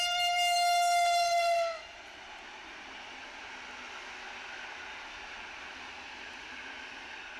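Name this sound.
train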